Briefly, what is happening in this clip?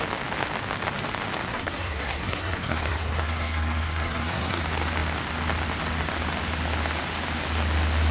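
Steady rain falling on wet paving, an even hiss.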